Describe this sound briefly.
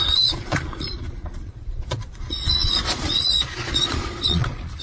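Young pigeon (squeaker) giving high, thin squeaks in short repeated runs, with soft scuffles and wing flaps against a hand and the wooden loft floor.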